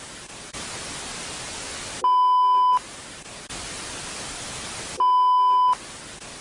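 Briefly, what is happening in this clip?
Television 'no signal' test-card sound.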